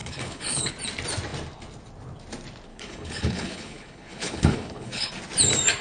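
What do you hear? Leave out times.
A dog whimpering in short, high squeaks, with several sudden noisy hits.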